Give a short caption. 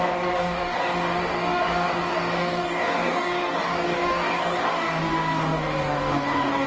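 Yamaha 60 hp two-stroke outboard motor running at cruising speed with the boat under way, over a steady rush of water and wind. Its pitch eases down a little in three steps.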